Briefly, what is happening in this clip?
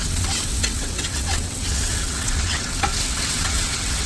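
Sea bream frying on a hot flat-top griddle.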